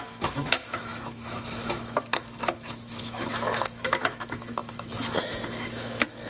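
Plastic parts of an Acura NSX headlight assembly being handled and fitted, with many small clicks, taps and rubbing as a wiring connector is plugged in and pieces are pushed into place. A steady low hum runs underneath.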